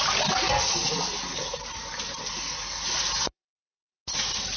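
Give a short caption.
Kitchen tap running full onto a stainless steel pot in a sink as it is rinsed and rubbed with a sponge.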